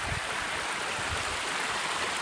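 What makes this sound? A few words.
stream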